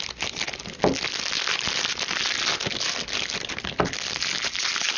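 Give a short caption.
Foil wrappers of 2022 Bowman Draft Jumbo trading-card packs crinkling and tearing as pack after pack is opened by hand.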